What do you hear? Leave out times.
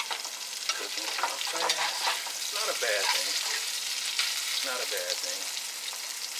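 French fries sizzling in hot oil in a frying pan, stirred and turned with a spatula that clicks and scrapes on the pan.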